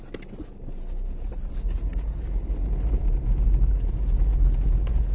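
Dacia Duster driving along a rough dirt and stone track, heard from inside the cabin: a steady low rumble that swells over the first second, with scattered clicks and knocks of stones and ruts under the tyres.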